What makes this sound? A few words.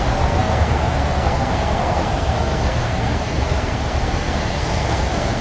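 wind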